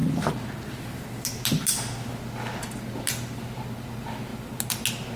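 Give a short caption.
Small parts of an LCD projector's optical block being snapped and prised apart with a hand tool to free the prism: about eight sharp clicks and snaps, irregularly spaced.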